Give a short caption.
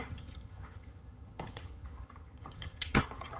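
Wrapping and packaging of a Leaf In The Game Used hockey card box crinkling and tearing as it is opened, with irregular sharp clicks and taps of cards and plastic card holders being handled.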